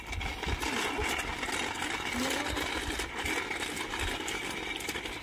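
Small plastic wheels of a kick scooter and a pushchair rolling on asphalt, a steady rumbling whir, with occasional low thumps.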